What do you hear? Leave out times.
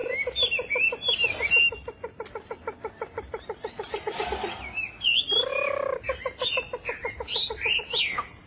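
Chinese hwamei singing: several fast runs of rapidly repeated low notes mixed with high, quickly warbled whistled phrases.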